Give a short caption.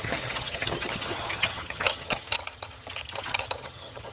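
Bicycle-towed dog trailer rolling along, with road and wind rumble.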